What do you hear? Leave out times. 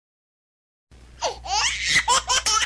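Baby giggling: a long run of short, high-pitched laughs.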